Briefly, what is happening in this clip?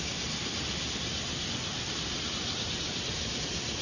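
Shelled corn pouring from a grain auger into a steel grain bin: a steady hissing rush of falling kernels.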